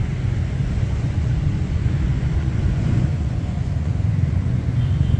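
Steady street traffic noise from motor scooters and cars running past.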